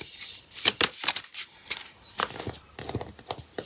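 Tarot cards being handled and shuffled by hand, a run of light, irregular card clicks and flicks. A faint high gliding whistle sounds in the background about halfway through and again near the end.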